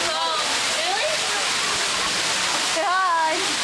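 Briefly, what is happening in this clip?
Amusement-park carousel ambience: a steady rushing noise throughout.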